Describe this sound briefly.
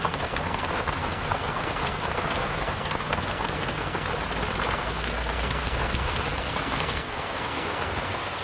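Heavy rain pouring steadily.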